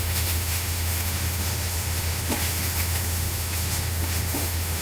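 Onion and sauce mixture sizzling steadily in a non-stick frying pan as a silicone spatula stirs it, with a couple of soft knocks from the spatula, over a steady low hum.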